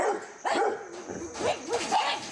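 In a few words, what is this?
dog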